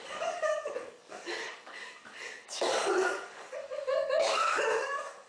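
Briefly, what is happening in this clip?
A person's voice.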